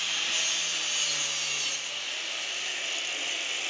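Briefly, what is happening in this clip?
Angle grinder working steel.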